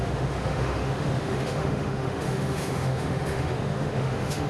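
City bus heard from inside its cabin while driving: its engine and running gear give a steady low hum, with a few short light rattles or clicks in the second half.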